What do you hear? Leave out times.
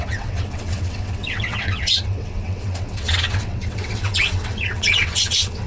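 A flock of budgerigars chirping in short, scattered calls.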